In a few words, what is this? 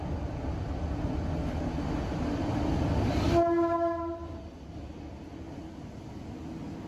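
freight train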